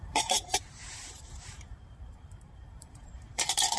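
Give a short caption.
A man eating a crispy bread roll.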